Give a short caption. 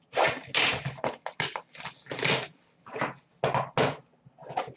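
Irregular taps, clicks and short scrapes from a metal Upper Deck The Cup hockey card tin and its lid being opened and handled, with two brief pauses.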